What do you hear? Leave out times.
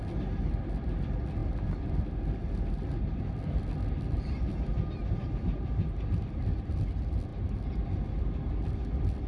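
Inside the cabin of a JetBlue Airbus A320 rolling slowly on the ground after landing: a steady, loud low rumble from the wheels and airframe, with the engines running at idle and a faint steady hum over it.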